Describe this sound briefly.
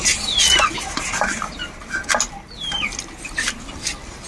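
Birds calling and chirping in short rising and falling notes.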